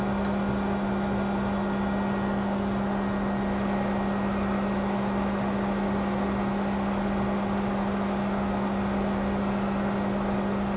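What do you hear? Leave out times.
Steady low hum with an even whir from running microsoldering bench equipment, unchanging throughout.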